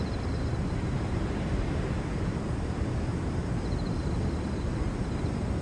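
Steady low outdoor rumble of a night ambience, with faint high chirps twice, near the start and again about four seconds in.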